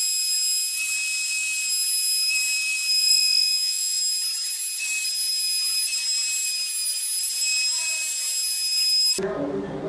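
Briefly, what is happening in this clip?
Handheld Makita router running at full speed as it trims the edge of a curved walnut piece, a steady high whine.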